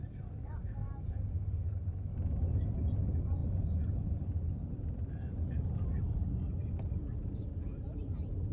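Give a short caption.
Road and engine noise inside a moving car's cabin.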